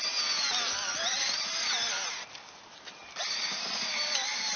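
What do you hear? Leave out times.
Black & Decker cordless drill turning a bulb-planter auger into rocky soil.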